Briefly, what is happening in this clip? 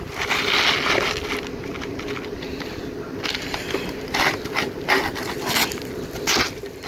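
Asphalt shingles being slid, turned and set down by hand on a shingled roof: scraping rustles and a scatter of sharp knocks and taps.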